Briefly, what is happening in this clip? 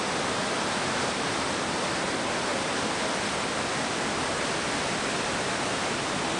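Waterfall pouring: a loud, steady rush of falling water with no let-up.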